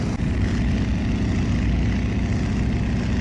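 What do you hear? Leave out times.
Boeing Stearman biplane's radial engine and propeller running steadily in cruise flight, heard from the open cockpit with heavy wind noise over it.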